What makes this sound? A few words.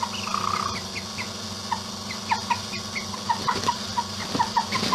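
chicken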